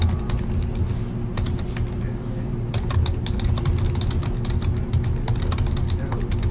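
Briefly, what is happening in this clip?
Typing on a computer keyboard: quick, irregular runs of key clicks with short pauses, over a steady low hum.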